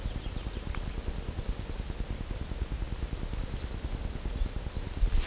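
Small birds calling: short, high, falling chirps, several every second, over a low rumble. Near the end, footsteps start crunching through dry fallen leaves.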